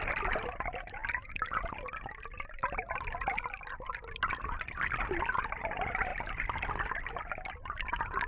Filotas, Greece - Hydrophone
Record by: Alexandros Hadjitimotheou
Περιφέρεια Δυτικής Μακεδονίας, Αποκεντρωμένη Διοίκηση Ηπείρου - Δυτικής Μακεδονίας, Ελλάς, 20 January 2022